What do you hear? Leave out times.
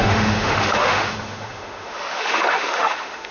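Street traffic: vehicles passing, heard as three loud rushes of noise over a steady low engine hum.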